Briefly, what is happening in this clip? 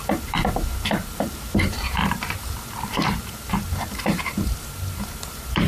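Scattered light clicks and rustles of hands handling a MagSafe charger's cable and its tape-wrapped soldered wire joints.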